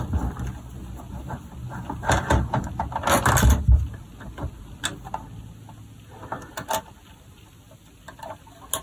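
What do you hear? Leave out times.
Small clicks and scrapes of a screwdriver working at a screw and small parts at the aerial mount of a plastic radio cassette case.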